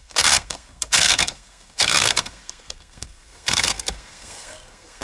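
Manual typewriter being worked: about half a dozen loud mechanical clacks and rattles at uneven intervals, with lighter clicks between.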